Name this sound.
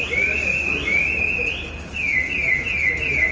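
bird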